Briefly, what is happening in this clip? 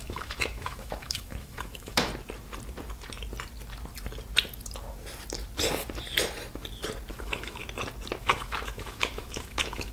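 Close-miked chewing of spicy tteokbokki, chewy rice cakes in a cheesy red sauce, with dense wet mouth clicks and smacks.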